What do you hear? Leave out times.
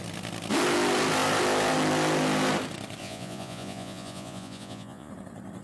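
Top Fuel dragster's supercharged nitromethane V8 idling with a steady rumble.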